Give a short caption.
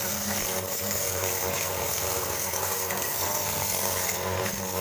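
Backpack brush cutter's two-stroke engine running steadily at high speed while its blade cuts grass and weeds. The pitch wavers slightly as it works.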